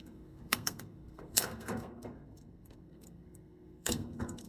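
Pliers pinching a spring hose clamp and working it onto a hose at a plastic bleed tee: a few sharp metal clicks and snaps, the loudest about one and a half seconds in with a short rattle after it, and two more near the end.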